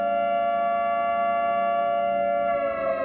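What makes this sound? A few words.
civil defense siren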